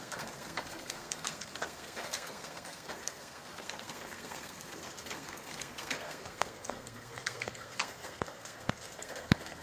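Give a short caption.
Hail and rain hitting wet pavement and nearby cars: a steady patter laced with irregular sharp cracks of single stones.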